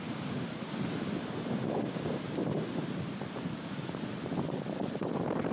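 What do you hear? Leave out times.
Heavy storm waves on Lake Superior breaking and washing over a rocky shore, with wind buffeting the microphone.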